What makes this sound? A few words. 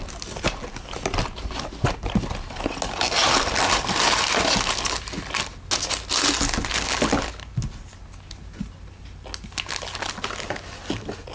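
cardboard box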